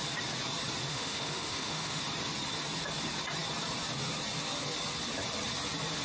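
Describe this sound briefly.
Large wheel-type sawmill band saw running, a steady hiss as it saws through a log.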